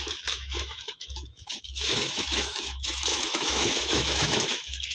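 A thin plastic carrier bag crinkling and rustling in irregular spells as a pair of shoes is pushed into it by hand.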